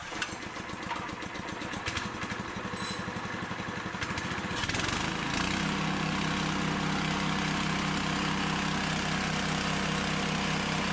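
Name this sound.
grass chopper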